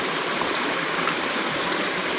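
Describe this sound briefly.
Creek water flowing steadily, an even rushing hiss.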